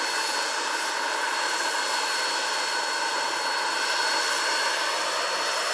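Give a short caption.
Turbine-powered Hughes 500E scale model helicopter flying past: a steady high turbine whine over rushing rotor noise.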